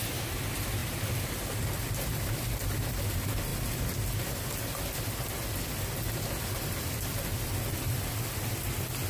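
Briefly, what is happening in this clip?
Heavy rain falling steadily: a dense, even hiss with many sharp little drop ticks close by, over a steady low rumble.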